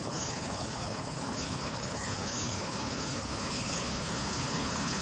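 Outdoor forest ambience: a steady low rumble with a few faint, short high-pitched calls scattered through it.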